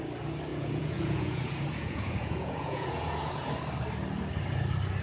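Street traffic: vehicle engines running as they pass along the road, growing a little louder about a second in and again near the end.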